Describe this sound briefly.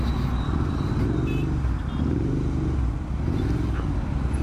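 Royal Enfield Interceptor 650 parallel-twin motorcycles riding in traffic, one fitted with a loud aftermarket AEW TE 101 exhaust; the engine note rises and falls with the throttle, with some exhaust crackle.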